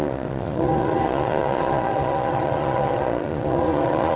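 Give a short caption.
Freight locomotive's multi-note air horn sounding a series of long blasts with short breaks as the train approaches.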